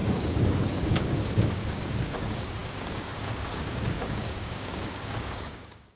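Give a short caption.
Steady rush of rain over a low rumble like distant thunder.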